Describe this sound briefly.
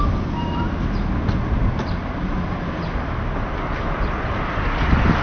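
Road traffic.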